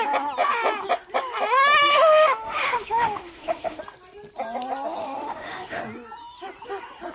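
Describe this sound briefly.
A flock of domestic chickens clucking and peeping while they feed.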